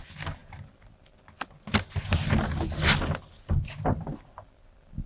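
Sheets of paper being shuffled and turned over close to a handheld microphone: irregular crackly rustles, densest about one and a half to two and a half seconds in.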